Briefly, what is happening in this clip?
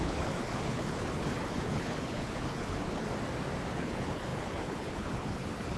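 Steady ocean surf washing on the shore, with wind, rising and falling gently in long swells.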